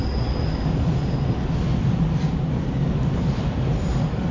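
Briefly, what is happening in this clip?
Metro train heard from inside the car.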